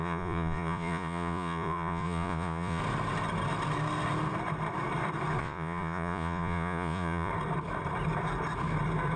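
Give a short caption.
A rock bouncer buggy's rear-mounted stroked LS V8 runs hard and loud without a break, heard from inside the open tube-chassis cab. The engine note wavers as the throttle is worked.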